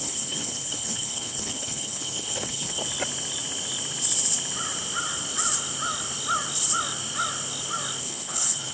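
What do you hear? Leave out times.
Steady chorus of insects droning in several high, unbroken tones.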